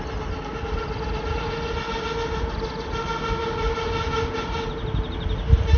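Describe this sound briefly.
SA135 diesel railcar approaching and sounding its horn.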